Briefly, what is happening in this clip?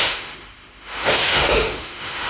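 A lacrosse faceoff player driving out of his stance against a resistance band.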